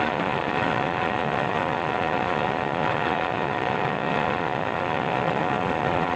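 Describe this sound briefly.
Steady hiss and hum with a thin steady whine, unchanging throughout, with no distinct events: background noise of an old film-to-video transfer rather than any sound of the scene.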